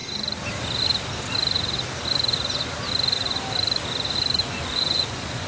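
Outdoor ambience with an insect chirping: short, high trilled chirps repeating a little under two times a second over faint low background noise.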